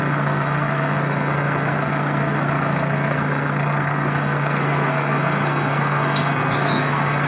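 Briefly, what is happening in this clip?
An engine idling steadily: a constant low hum with an even rumble over it that does not change in pitch or level.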